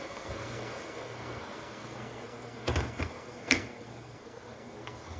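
Water being poured or run for heating, a faint steady wash, with two sharp knocks about two and a half seconds in and just under three and a half seconds in.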